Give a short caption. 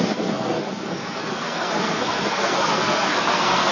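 Waves breaking in a steady rush of surf, with strong wind blowing across the microphone.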